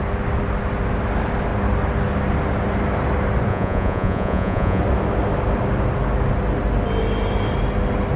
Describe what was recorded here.
audio_bialystok soundscape, the sound of power generator, at the galery located in the former power plant